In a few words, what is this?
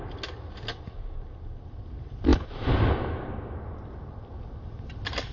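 shotgun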